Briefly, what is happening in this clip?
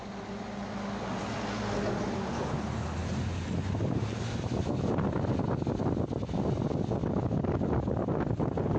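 Road and wind noise with engine hum from a moving vehicle, recorded from on board. It drops markedly about half-way through as the vehicle slows.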